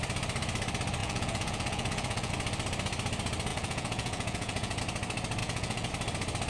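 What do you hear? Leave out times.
Portable engine-driven rice thresher running loudly and steadily under load, its engine and threshing drum working as rice stalks are fed in.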